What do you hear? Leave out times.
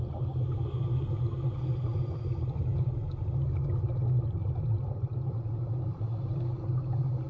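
Muffled underwater sound beside a submerged snorkeler: a steady low rumble.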